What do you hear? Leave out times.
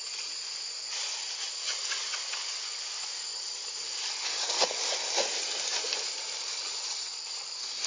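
Steady high-pitched insect drone, a constant two-note hum.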